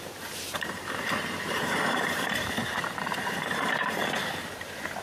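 Hills Hoist clothesline winding gearbox turned by its hand crank, the gear and coarse cast thread giving an uneven metallic clicking and rattling with a few sharper clicks; the gearbox has not been greased yet.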